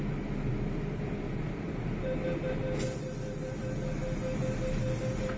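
Hong Kong MTR M-Train heard from inside the car as it pulls into a station, with a steady rumble of wheels and running gear. About one and a half seconds in, a tone starts beeping about four times a second and runs almost to the end. From about two and a half seconds in, a hiss rises over it and stops with a click shortly before the end.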